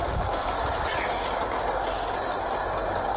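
Accucraft Decauville 0-4-0T 7/8th-scale live-steam tank engine running along the track with its coach: a steady hiss with light clicking of the wheels over the rails.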